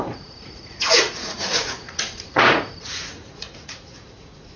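Blue masking tape being handled, pulled and rubbed: a run of rasping, scratchy rubs about a second in and a sharper, louder rasp about two and a half seconds in.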